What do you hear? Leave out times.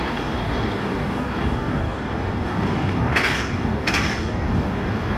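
Street traffic: slow-moving cars, among them a Bentley Continental GTC V8 convertible, running past with a steady low engine and tyre rumble.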